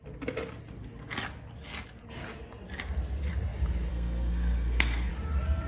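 Someone biting and chewing crisp fried murukku (rice and urad dal spiral snack), giving irregular crackling crunches. A low rumble comes in about two and a half seconds in and carries on through the rest.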